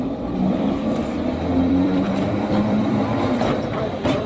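Double-deck narrow-gauge electric tramcar pulling away, its traction motors giving a steady low hum that shifts slightly in pitch, with a few sharp clicks from the wheels on the track.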